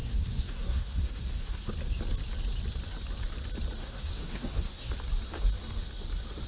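Mountain bike rolling fast along a dirt singletrack: low wind rumble on the microphone over tyre noise, with scattered rattles and clicks from the bike over the bumps.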